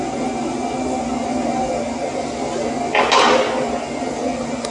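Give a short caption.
Steady background hum in a workshop.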